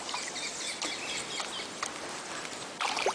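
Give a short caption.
Shallow river water trickling and lapping at a muddy bank.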